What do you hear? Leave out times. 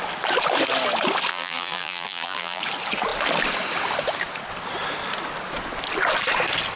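A landed brown trout flapping and splashing in shallow water at the stream's edge as it is grabbed by hand, in several sharp splashes over the steady rush of a flowing stream.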